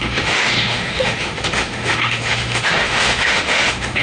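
A slice of pizza being pulled free from a cardboard delivery box: soft rustles and scattered light clicks of hand, crust and cardboard.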